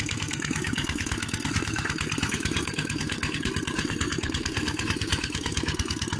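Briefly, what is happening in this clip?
Old 16 HP diesel engine running steadily with an even, rapid exhaust beat while it drives a tube-well water pump by a flat belt.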